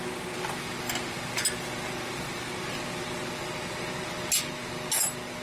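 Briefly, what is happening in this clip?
Steel open-end wrenches clicking and clinking against the pipe fittings under an air compressor's pressure switch as a tight nut is worked loose: about six short sharp metal clicks over a steady machine hum.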